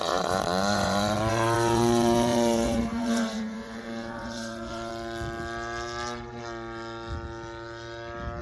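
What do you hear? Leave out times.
Two-stroke gasoline engine and propeller of a 91-inch RC aerobatic plane in flight, its throttle changing constantly.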